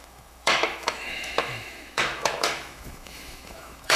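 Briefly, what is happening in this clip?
A loud steady test-tone beep.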